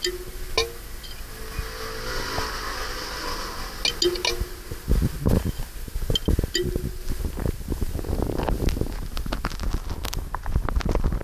creating the sound by touching the iron strings which tie around the ceramics
18 October 2012, ~17:00